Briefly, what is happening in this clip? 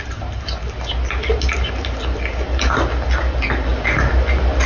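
Cats eating octopus from a plate: faint, irregular wet clicks and smacks of chewing and licking.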